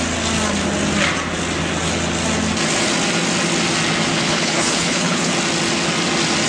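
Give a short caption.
Log lathe running: steady machine noise with a motor hum, changing abruptly a few times.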